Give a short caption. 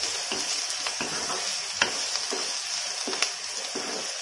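Paneer cubes, chopped green peppers and garlic sizzling faintly in oil in a nonstick kadhai while a wooden spatula stirs them.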